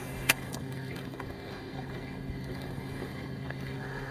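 Steady low hum of a bass boat's bow-mounted electric trolling motor, with one sharp click about half a second in, like a spinning reel's bail snapping shut after a cast. The hum stops near the end.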